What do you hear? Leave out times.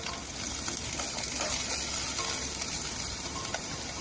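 Chopped vegetables sizzling as they fry in a pot on a camping gas stove.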